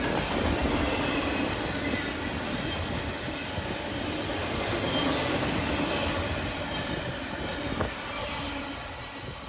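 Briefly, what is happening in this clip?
BNSF double-stack intermodal freight train rolling past: a steady rumble of the well cars with wheels clacking and thin, wavering wheel squeal.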